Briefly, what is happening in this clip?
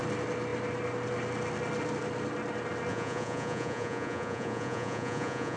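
Clausing metal lathe running steadily with a constant hum while a single-point tool takes a threading pass on an Acme thread.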